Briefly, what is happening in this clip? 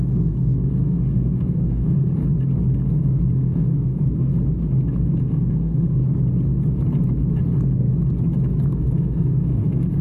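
Steady low rumble of a bicycle ride on an asphalt lane: tyre noise and wind on the microphone.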